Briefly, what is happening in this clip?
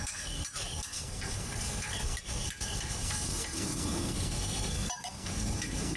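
Metal spatula clanking and scraping against a large flat griddle (tawa), with many irregular sharp metal taps, while egg mixture sizzles on the hot plate.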